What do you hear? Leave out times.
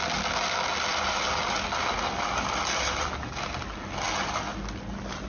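Granulated corn cob bedding pouring out of a plastic bag onto the floor of a plastic basket.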